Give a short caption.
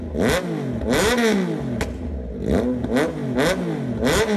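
2022 Triumph Tiger Sport 660's inline three-cylinder engine revved again and again in neutral through an aftermarket full exhaust system.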